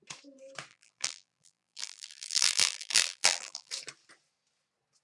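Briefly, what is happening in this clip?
Trading cards being handled on a glass counter.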